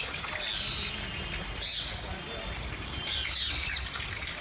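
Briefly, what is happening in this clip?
Many birds calling in the trees.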